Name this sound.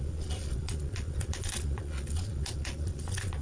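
model plane parts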